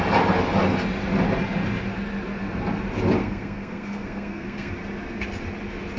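A steady low mechanical hum with a few scraping knocks. The loudest come just after the start and about three seconds in, and light sharp clicks follow near the end.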